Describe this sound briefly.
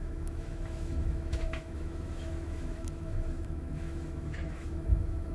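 Small hillside monorail car running along its single rail: a steady low rumble under a steady motor hum, with a few short knocks.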